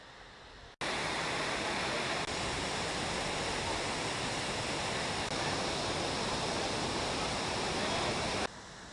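Waterfall pouring over rocks into a rushing stream: a loud, steady rush of water that cuts in abruptly about half a second in and drops away sharply near the end.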